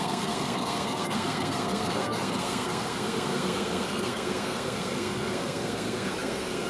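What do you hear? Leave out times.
Steady running noise of a moving electric local train heard from on board.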